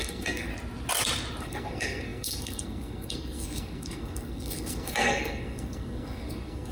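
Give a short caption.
Close-up mouth sounds of someone chewing baked chicken and mashed potatoes.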